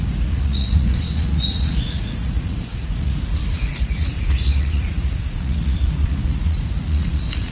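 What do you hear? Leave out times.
Outdoor ambience: insects chirping steadily in high, rapid pulses over a constant low rumble, with a few faint clicks.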